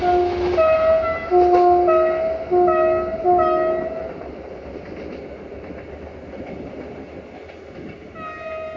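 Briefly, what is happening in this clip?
Air horn of CFR GM diesel locomotive 64-1125-5 blown as a rapid, rhythmic string of short toots, switching between a low and a high note like a played tune.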